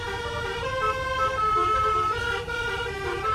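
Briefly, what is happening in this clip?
Tour bus's multi-tone telolet air horn playing a tune, note after note, over the steady low rumble of the bus engine and road.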